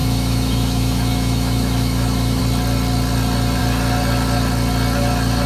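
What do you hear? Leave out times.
Husky 4.6-gallon Silent Flow (4610A) 1 HP air compressor running steadily, a constant motor-and-pump hum that reads about 83 dB on a sound meter.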